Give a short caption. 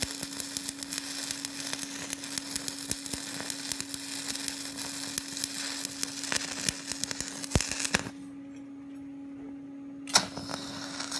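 Electric arc welding.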